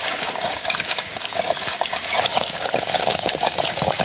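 A wooden churning stick twirled between the palms in a brass pot of nettle soup, its tip knocking and rattling against the pot in quick, uneven clicks.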